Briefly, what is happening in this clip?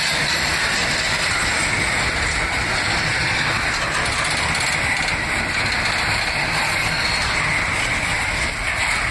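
Double-stack intermodal freight train rolling past: steady rumble and clatter of steel wheels on the rails.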